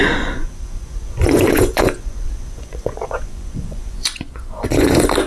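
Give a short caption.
Close-miked drinking of juice from a glass mug: slurping sips and swallows.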